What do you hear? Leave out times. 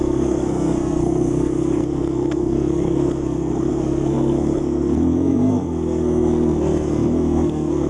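Polaris Sportsman ATV engine running under way, its pitch rising and falling with the throttle.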